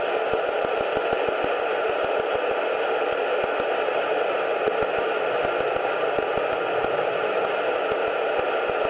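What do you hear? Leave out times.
Radio static: a steady, loud hiss from a radio receiver with no signal coming through, with faint scattered crackles.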